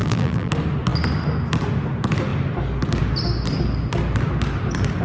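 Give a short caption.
Two basketballs dribbled on a hardwood gym floor, their bounces overlapping in a quick, uneven run of knocks, with a few short high squeaks among them.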